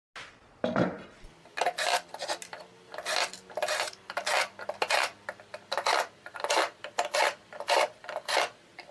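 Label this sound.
metal parts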